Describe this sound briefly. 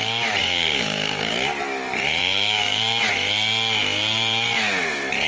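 Two-stroke chainsaw cutting along a felled log, its engine speed rising and falling over and over as the chain bites into the wood and frees again.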